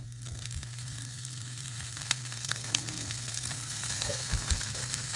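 Garlic sizzling in hot olive oil in a cast iron skillet as handfuls of chopped kale are dropped in. The sizzle thickens after about a second, with a few sharp crackles.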